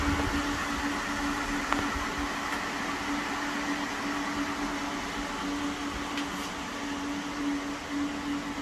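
Cooling fans of cryptocurrency mining machines running: a steady whir with a constant humming tone, from a GPU mining rig's graphics-card fans and case fans while it mines.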